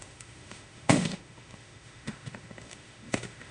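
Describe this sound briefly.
Utility knife slitting the packing tape on a cardboard box.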